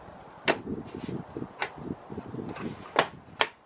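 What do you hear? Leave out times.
Plastic side trim panel on the inside of a Toyota RAV4 Prime's rear hatch being pulled off by hand: plastic knocking and rattling, with sharp clicks as its retaining clips pop free.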